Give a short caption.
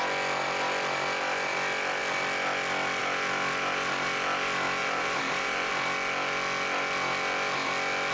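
DeWalt variable-speed rotary polisher with an airway cutting buff running against a metal wheel: a steady, high, whining hum during the cutting stage of polishing.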